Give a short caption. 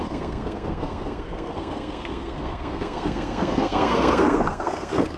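FTX Ramraider brushless 1/10 RC monster truck driving.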